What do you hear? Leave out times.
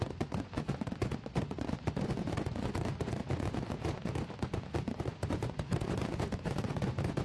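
Aerial fireworks shells bursting in a dense, unbroken barrage, many loud bangs running together with no pause: the rapid-fire finale of a fireworks display.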